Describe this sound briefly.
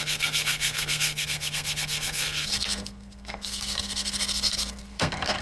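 A scrub brush scrubbing galvanized steel carpet-sweeper plates in soapy water, a steady fast scratchy scrubbing with short pauses.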